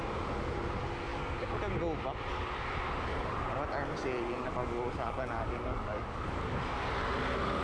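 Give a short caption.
Heavy wind rumble on the microphone while riding a road bike at speed.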